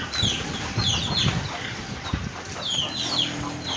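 Chickens clucking and chirping, with many short falling chirps scattered throughout, over low dull thumps.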